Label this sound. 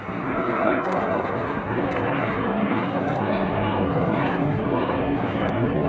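airplane engine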